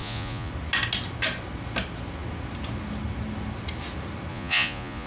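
Short, sharp metal clinks of a hex key against the screws and steel plate of a bearing installation tool as the plate's screws are tightened: three quick clinks about half a second in, one more shortly after, and two near the end.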